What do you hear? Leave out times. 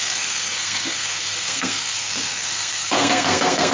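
Chopped mustard greens sizzling in a hot frying pan as they are stirred with a wooden spatula, a steady hiss that eases slightly.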